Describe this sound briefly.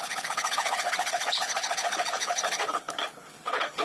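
Hand saw cutting into a clamped block of wood in fast, even back-and-forth strokes.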